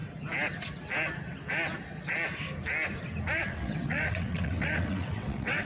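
A duck quacking over and over, a short nasal call about every half second to second.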